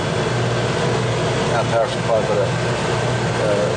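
Steady low hum of a paint room's exhaust and intake ventilation fans running.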